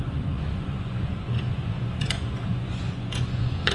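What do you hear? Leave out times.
Scattered light clicks and taps of steel hex jam nuts and a wood hanger screw being turned by hand into a pilot hole in plywood, over a steady low hum.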